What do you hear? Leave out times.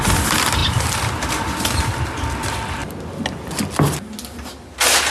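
Steady rush of wind and road noise while riding a bicycle.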